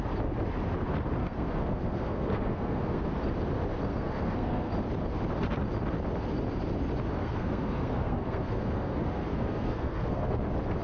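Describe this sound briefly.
Wind rushing over the microphone of a moving electric motorcycle: a steady, loud rumble with a faint high whine that comes and goes.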